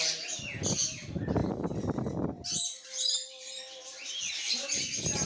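Birds chirping and chattering in quick, high calls throughout, with two loud bursts of noise of about two seconds each, one about half a second in and one near the end.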